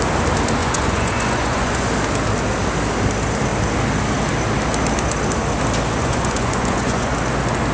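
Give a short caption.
Steady rustle of a large flock of feral pigeons flapping and shuffling as they feed, over the hum of road traffic.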